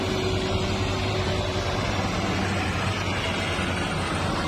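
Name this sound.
combine harvester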